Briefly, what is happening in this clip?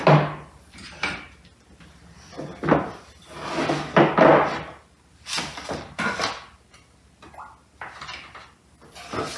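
Handmade wooden chuck box and camping gear being handled and set down on a wooden tabletop: a series of separate wooden knocks, bumps and clatters.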